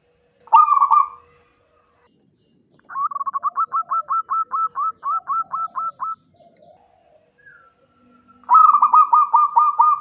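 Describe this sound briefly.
Zebra dove (perkutut) cooing.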